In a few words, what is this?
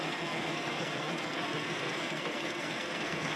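lathe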